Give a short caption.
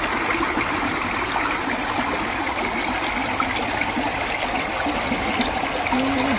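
Steady rush of flowing water, like a small forest stream, with a couple of faint clicks.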